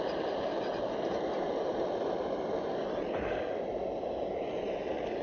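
Portable gas camping stove burner running with a steady hiss under a frying pan of morels.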